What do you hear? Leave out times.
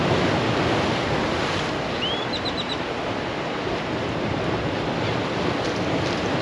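Surf washing steadily along a rocky shore, with gulls calling over it: a few single rising calls.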